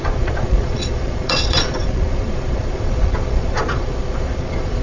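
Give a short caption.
Screwdrivers working screws out of a sheet-metal 4U server case, with a handful of scattered small metallic clicks and clinks over a steady low hum.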